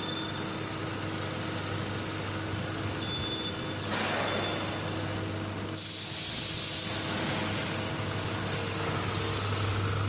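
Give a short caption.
Electric-motor-driven hydraulic compression testing machine running with a steady hum while it loads a paver tile.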